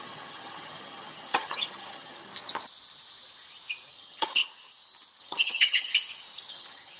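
Tennis balls struck by rackets and bouncing on a hard court in doubles play: single sharp pops a second or so apart, then a quicker cluster of hits and bounces in the rally after the serve. A steady high insect drone runs underneath.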